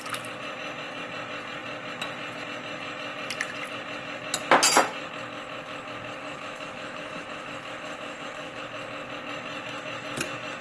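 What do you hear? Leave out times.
Glass-bowl halogen convection oven: a few clicks as it is shut and set.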